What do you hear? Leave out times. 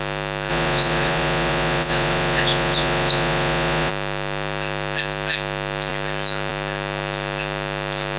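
Steady electrical mains hum with many even overtones, with faint short clicks and chirps scattered over it.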